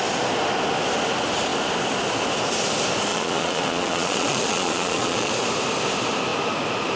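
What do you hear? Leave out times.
E5 series Shinkansen pulling into a station platform and slowing to a stop: a loud, steady rush of running noise that slowly fades as it slows.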